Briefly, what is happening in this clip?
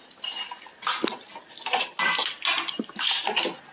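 Hands kneading chicken in a wet spice marinade in a stainless steel bowl.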